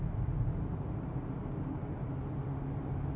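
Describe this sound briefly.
A car being driven, heard from inside the cabin: steady low engine and tyre noise, with a few brief louder bumps.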